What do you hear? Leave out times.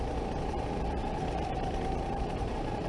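GP5 rental go-kart running at speed, heard from on board: a steady high whine over road rumble and wind noise.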